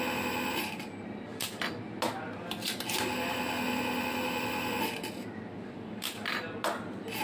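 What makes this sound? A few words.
electric motor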